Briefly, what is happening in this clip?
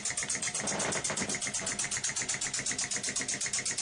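Ind-X electrically heated toy steam engine running steadily.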